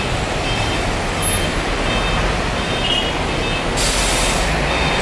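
City street traffic at a busy intersection: a steady rumble of taxis, cars and buses idling and passing, with a short high hiss about four seconds in.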